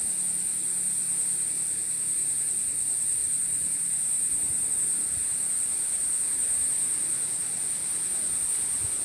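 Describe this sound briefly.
A steady, high-pitched insect drone of crickets or cicadas, unbroken and even throughout.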